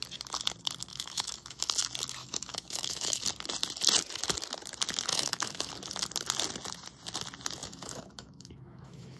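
Foil Pokémon booster pack wrapper crinkling and rustling as it is handled and the cards are worked out of it. The crinkling is irregular and dies down about eight seconds in.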